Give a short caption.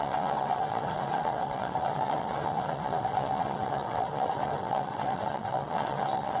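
A steady mechanical hum from a running motor, with a strong mid-pitched tone.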